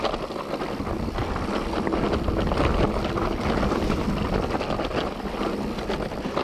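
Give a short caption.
Mountain bike riding over a wet trail: a steady rush of tyre and air noise, with many quick rattles and knocks from the bike over rough ground.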